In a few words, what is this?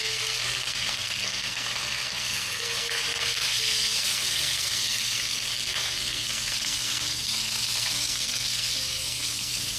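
frying pan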